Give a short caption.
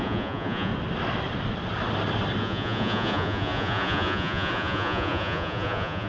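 Airbus A400M Atlas's four turboprops at take-off power as it lifts off, a steady drone with a low hum.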